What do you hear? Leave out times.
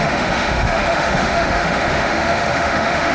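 Engine of a tractor-drawn water-well drilling rig running steadily, with a steady hum over the noise.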